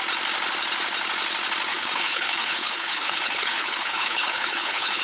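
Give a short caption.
Engine-driven core drilling rig running steadily, its engine turning the V-belts, pulleys and gearbox.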